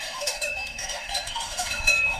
Valdidentro SO, Italia - cow bells